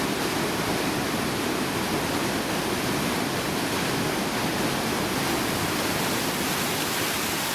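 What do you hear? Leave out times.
Steady loud rush of whitewater pouring through rocky rapids and small falls.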